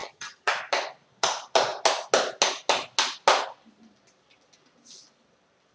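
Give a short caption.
Massage percussion strokes (tapotement).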